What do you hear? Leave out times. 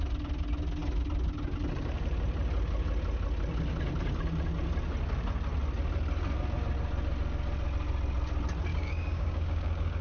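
UTB 445 tractor's diesel engine running steadily, heard from inside its cab.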